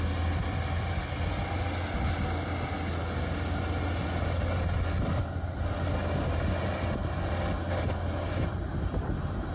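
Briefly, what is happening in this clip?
Shantui DH17 C2 crawler bulldozer's diesel engine running steadily with a low drone as the dozer pushes a load of earth and stone.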